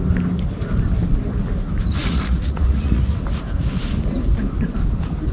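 A cat's rough tongue rasping in short strokes against a finger close to the microphone. A bird gives short down-slurred chirps about four times behind it, over a low rumble.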